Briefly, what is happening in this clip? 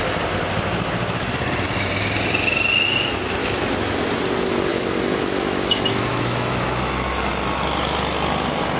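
Road traffic heard from a moving vehicle: an engine running with its pitch rising and falling, over steady road and wind noise.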